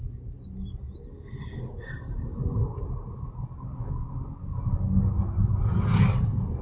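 Low rumble of a moving vehicle driving down the road, its engine and tyre noise growing louder about halfway through, with a brief hiss shortly after.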